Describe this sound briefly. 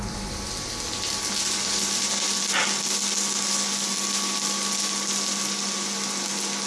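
Pots, lids and utensils clatter.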